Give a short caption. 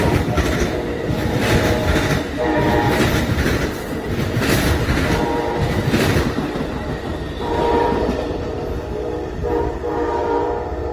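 Amtrak Genesis P42DC diesel locomotives sounding their multi-note horn in two long blasts.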